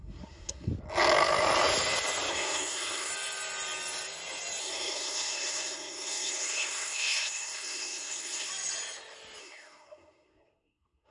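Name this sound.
track saw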